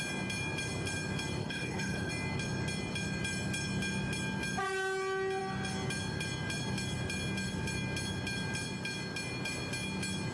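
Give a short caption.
Level crossing warning bells ringing steadily and rapidly while the booms are down.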